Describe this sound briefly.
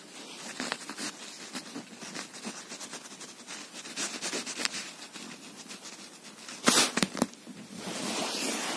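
Rustling and scraping of a cloth bedspread as a fabric toy mouse is dragged over it, coming in bursts.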